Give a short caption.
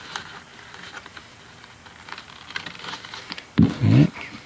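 Thread being drawn through stitch holes in a leather holster during saddle stitching.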